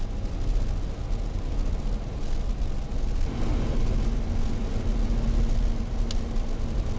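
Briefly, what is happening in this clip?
Car driving at road speed, heard from inside the cabin: a steady low rumble of tyres and engine.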